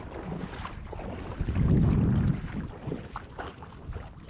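Wind buffeting the microphone in gusts, loudest about two seconds in, with water splashing near the end as a hooked flathead thrashes in a landing net in shallow water.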